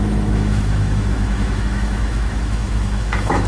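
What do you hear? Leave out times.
Handling of a wire sculpture armature and pliers.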